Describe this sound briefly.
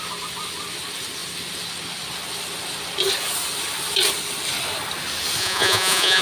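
Stir-fry of mixed seafood and onion sizzling in a large metal wok.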